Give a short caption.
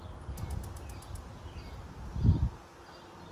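Low, gusty rumble like wind buffeting the microphone.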